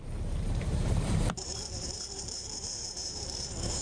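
Boat under way at trolling speed: Yamaha outboard running, with water rushing along the hull and wind on the microphone. The sound cuts off sharply just after the start and changes abruptly about one and a half seconds in, after which a steady high-pitched hiss rides over the low rumble.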